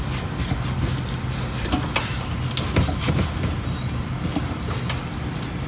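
Scattered light metallic knocks and clicks from a hand working the front sway bar and end link of a 2008 Honda Odyssey, checking for play. The sharpest knocks come right at the start and about three seconds in. The owner suspects a worn sway bar end link behind the clunk heard when turning.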